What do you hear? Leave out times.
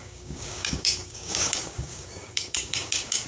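Four-week-old bulldog puppy scrabbling about on a puppy pad and bedding.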